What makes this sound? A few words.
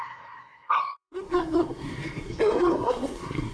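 dog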